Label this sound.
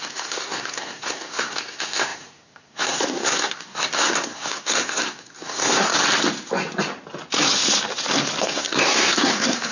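newspaper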